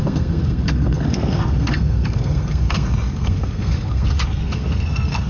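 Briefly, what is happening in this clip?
Cabin noise inside a parked Boeing 747-8: a steady low rumble from the air system, with scattered clicks and clatter as passengers get up and take down their bags, over murmured chatter.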